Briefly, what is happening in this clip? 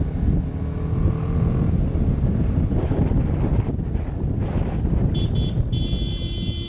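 Motorcycle riding on a helmet-camera microphone: engine and wind noise running continuously, changing abruptly between clips.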